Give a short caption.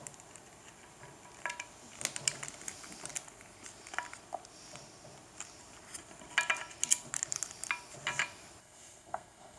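Hard plastic clicks, snaps and clatter as the snap-fit plastic case of a Teltonika FM1000 OBD GPS tracker is pried apart and handled.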